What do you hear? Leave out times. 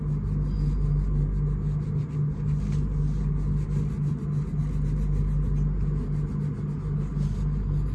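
Crayon rubbing back and forth on paper as a picture is coloured in, a faint scratchy stroking over a steady low hum.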